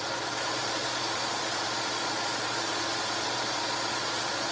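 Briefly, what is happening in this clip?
A film projector's motor and cooling fan running: an even whir with hiss and a constant hum that never changes.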